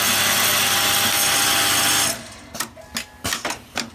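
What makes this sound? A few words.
sewing machine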